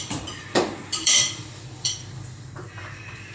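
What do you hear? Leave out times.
Knives and forks clinking and scraping on dinner plates, in sharp separate clicks.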